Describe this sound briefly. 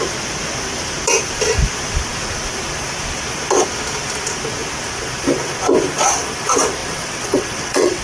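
A metal ladle scraping and knocking against an aluminium cooking pot as cooked bananas in syrup are scooped out.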